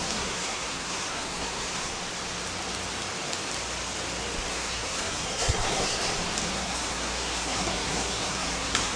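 Steady rain falling, an even hiss. From about four seconds in a car passing on the wet street adds a low rumble, and the sound swells briefly near six seconds.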